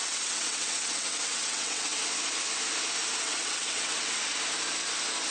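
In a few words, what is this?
sawmill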